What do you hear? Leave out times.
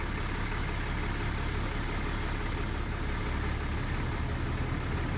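A vehicle engine idling steadily, a constant low hum with no change in speed.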